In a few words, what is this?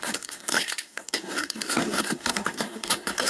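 utility knife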